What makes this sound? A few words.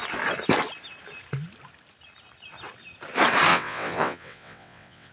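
footsteps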